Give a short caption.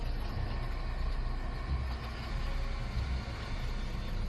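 A steady low rumbling drone with an even hiss above it.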